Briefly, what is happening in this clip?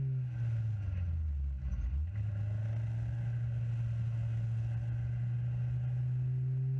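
Race car engine heard from onboard in an open cockpit, running hard at speed, its note rising and falling as the car drives the lap.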